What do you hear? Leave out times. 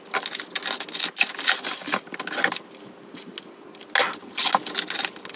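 Plastic shrink wrap being peeled off album packages.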